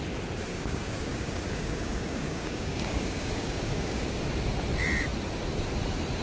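Steady hiss of wind and surf, with one short high chirp about five seconds in.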